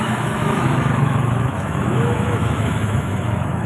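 Small motorcycle engine running as the bike rides slowly past close by, over the hubbub of a crowded street.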